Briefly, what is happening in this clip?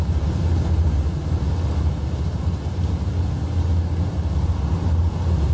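Steady low rumble on the open deck of a car ferry, its engines droning with wind noise over the microphone.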